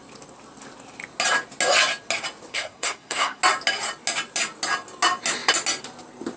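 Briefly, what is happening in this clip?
Spoon scraping and knocking against a non-stick frying pan as cooked spinach is scraped out onto a plate.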